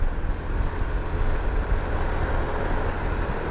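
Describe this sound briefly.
Zontes 350E maxi-scooter on the move in traffic: its single-cylinder engine runs steadily under a wash of wind and road noise.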